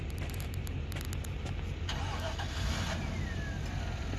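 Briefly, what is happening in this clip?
A 2001 Chevrolet K2500 pickup's engine running steadily, a continuous low rumble, with a few clicks early on.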